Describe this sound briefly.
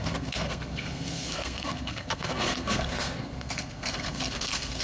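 Crinkling of a foil trading-card pack wrapper and handling of cardboard cards, with scattered sharp clicks.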